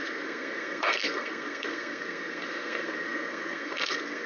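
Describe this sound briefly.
Chopped onion being handled and added to the pot of beans.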